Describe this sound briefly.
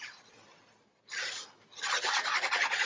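Paper and cardstock being rubbed and handled.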